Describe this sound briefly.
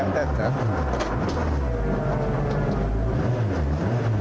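Ford Focus WRC rally car's turbocharged four-cylinder engine heard from inside the cabin, its pitch rising and falling with throttle and gear changes at moderate speed.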